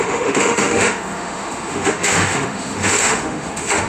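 Hand-operated pipe bender being worked: an irregular series of metal scrapes and clunks as its lever is moved and the steel pipe is bent, loudest near the middle.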